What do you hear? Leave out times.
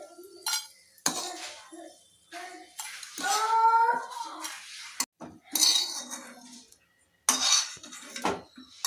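Steel spoon scraping and clinking against a frying pan and a steel plate as fried bread pieces are stirred and scooped out, in a series of separate short scrapes and clinks.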